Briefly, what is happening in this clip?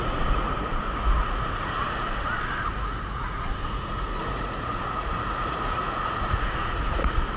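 Beach ambience: wind buffeting the microphone and gentle surf.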